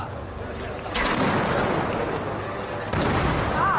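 Cylinder firework shells going off: two loud booms about two seconds apart, each echoing away slowly.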